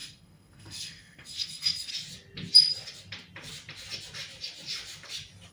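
Chalk writing on a blackboard: clusters of short scratchy strokes, with a brief high squeak of the chalk about two and a half seconds in.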